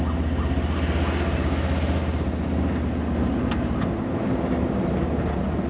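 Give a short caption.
Road traffic with a steady rumble of vehicles.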